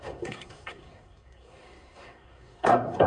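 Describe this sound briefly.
Hose-end sprayer with its mixing dial set to B, spraying a steady hiss of water and diluted coil cleaner onto a heat pump's outdoor coil.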